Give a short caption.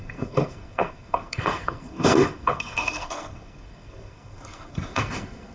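Irregular small clicks, taps and short scrapes of hands, small tools and wiring being handled on a hollow-body electric guitar.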